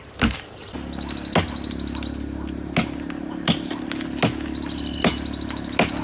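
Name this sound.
machete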